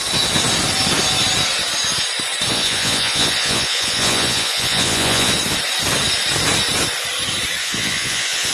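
Angle grinder running and cutting, a steady grinding noise with a thin high whine and brief dips every second or two as the disc bites and eases off.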